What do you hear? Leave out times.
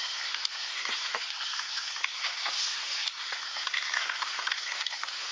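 Birds singing in quick, repeated chirps and trills over a steady rush of flowing water.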